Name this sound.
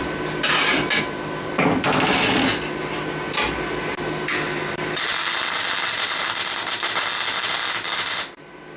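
welder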